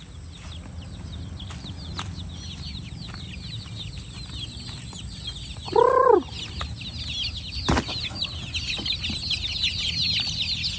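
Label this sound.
chicken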